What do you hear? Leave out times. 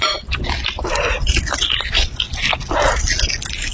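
Close-miked eating of spicy braised beef bone marrow: a dense run of wet mouth smacks, clicks and chewing.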